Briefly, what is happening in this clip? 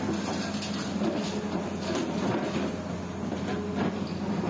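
Hitachi Zaxis hydraulic excavator's diesel engine running steadily under hydraulic load, with frequent clattering and crunching of concrete rubble as its pulverizer attachment works the debris.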